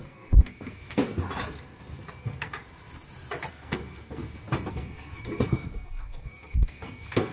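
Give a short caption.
Automatic N95 cup mask making machine running: a steady clatter of clicks and knocks from its pneumatic mechanisms.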